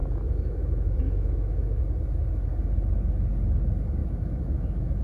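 Low, steady rumble of an idling vehicle engine.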